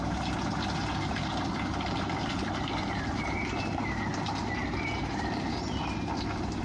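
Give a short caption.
Small birds chirping in short, repeated phrases over a faint steady hiss.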